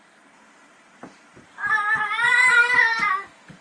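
A toddler's drawn-out, wavering voiced cry for about a second and a half, starting near the middle, over a run of soft low thumps.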